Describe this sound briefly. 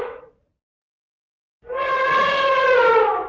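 Elephant trumpeting.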